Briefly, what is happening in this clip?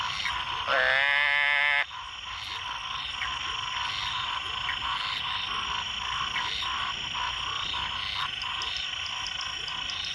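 Two loud, goat-like bleating calls of a Muller's termite frog (Dermatonotus muelleri.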